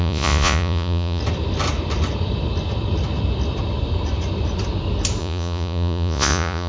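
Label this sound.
hand tools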